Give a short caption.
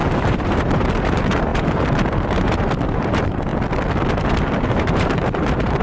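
Wind blowing hard across the microphone at an open window of a moving passenger train, over the train's steady running rumble.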